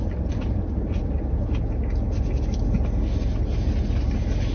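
Chewing a bite of crispy fried chicken sandwich, with faint scattered crunches, over the steady low rumble of a car cabin.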